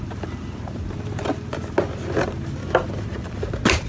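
A cardboard ornament box being handled and opened by hand: five or so sharp clicks and taps of the card, the loudest just before the end.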